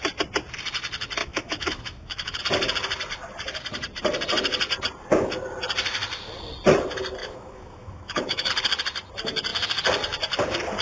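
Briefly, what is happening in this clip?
Eurasian tree sparrow singing continuously: a fast, rattling chatter of rapid chirps, with a few louder sweeping notes now and then.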